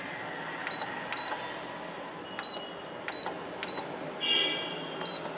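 Key beeps from a Canon imageRunner 2002N photocopier's control panel: about six short, high beeps, each with a faint key click, as the arrow keys are pressed to scroll through a menu, over steady background noise.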